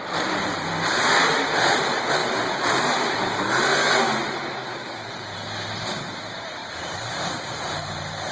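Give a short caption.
Monster truck engines revving and running, their pitch rising and falling.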